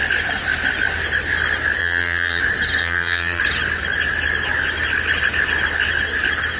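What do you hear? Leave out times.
Rainforest ambience: a dense, steady chorus of calling insects and frogs, with fast pulsing trills over several layers of continuous high-pitched buzzing.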